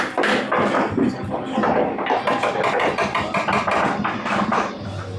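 Pool balls knocking together, a rapid run of sharp clacks densest about two and a half to four and a half seconds in, as they are gathered from the pool table's ball-collection tray after the frame.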